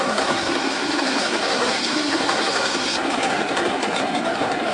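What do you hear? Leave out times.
A Makita metal-cutting chop saw running and cutting through steel.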